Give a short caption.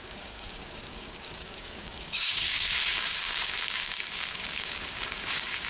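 Wood campfire crackling and hissing under a cooking pot.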